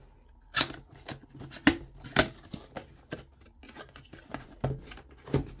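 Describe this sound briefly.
Cardboard box and plastic packaging being handled and opened by hand: irregular taps, clicks and scrapes, with a couple of short rustling or tearing noises.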